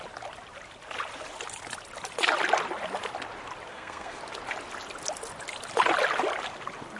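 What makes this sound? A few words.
canoe paddle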